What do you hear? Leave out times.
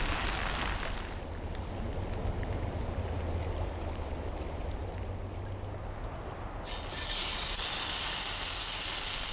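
Meat, potatoes and onions frying and sizzling in a black pot.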